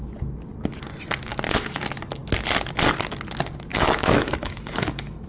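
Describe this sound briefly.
Plastic cello-pack wrapper of a Panini Prizm trading-card pack being torn open and crinkled by hand.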